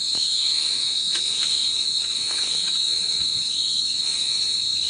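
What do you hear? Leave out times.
Insects chirring in a steady, high-pitched drone.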